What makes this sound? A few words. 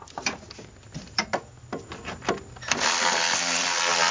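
cordless drill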